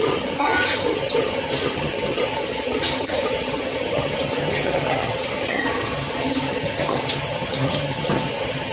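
Fritters of lentil batter sizzling in hot oil in a steel pot: a steady crackling hiss. A spatula knocks against the pot three times as the fritters are turned.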